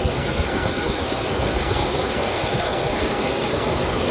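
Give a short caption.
Steady aircraft turbine noise on an airport apron.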